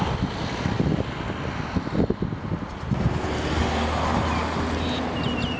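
Wind buffeting the microphone in a constant jittery rumble, with a steady low hum in the second half and a few brief high chirps near the end.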